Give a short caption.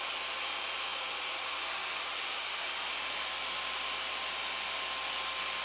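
Three-inch polishing machine running steadily, its yellow foam pad working a tail-light lens: a constant whir with a faint whine that holds the same level throughout.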